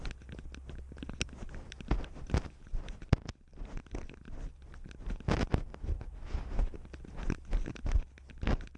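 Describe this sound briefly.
A running cat's paws crunching and scratching on loose gravel, picked up at close range by a GoPro strapped to the cat.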